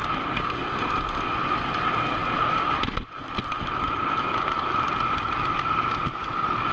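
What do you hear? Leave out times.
O scale model train running along the track, heard from on board.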